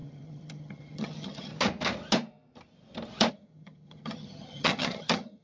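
HP Smart Tank 500 print carriage slamming hard into the side of the printer frame, in loud knocks over a steady hum: three about one and a half seconds in, one more a second later, and three more near the end. The owner traced the fault to the carriage's encoder strip slipping out of place, so the head cannot tell where to stop.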